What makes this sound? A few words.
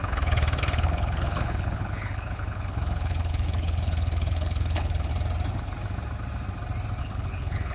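tractor engine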